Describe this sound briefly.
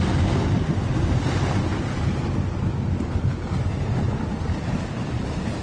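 Wind buffeting the microphone.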